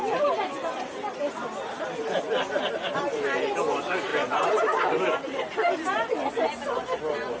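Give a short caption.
Overlapping chatter of several people talking at once.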